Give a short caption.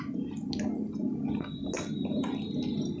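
Close-miked hand-eating sounds: fingers squishing and scooping veg fried rice.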